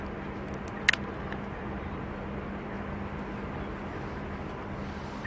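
Steady outdoor background noise with a low, even hum, and one sharp click a little over half a second in.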